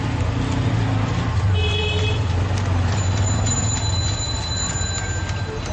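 A steady low motor drone, with faint scraping and ticking from a knife working scales off a fish on a wooden block.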